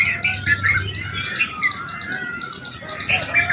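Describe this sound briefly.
A brood of newly hatched chicken chicks peeping nonstop, many high, short cheeps overlapping at once.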